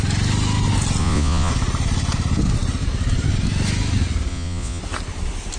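A 150 cc motorcycle engine running at low revs as the bike is ridden slowly through slippery mud, growing fainter as it pulls away.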